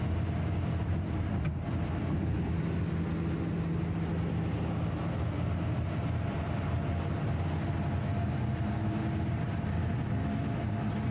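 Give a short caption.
Tracked excavator's diesel engine running steadily, heard from inside the operator's cab as a loud, even low drone.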